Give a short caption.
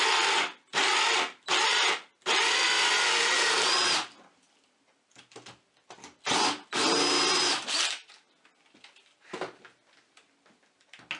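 Cordless drill boring through a wooden board with an old Forstner bit, fed slowly because the bit runs hot.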